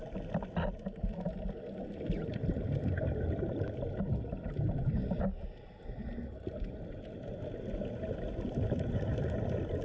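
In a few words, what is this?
scuba bubbles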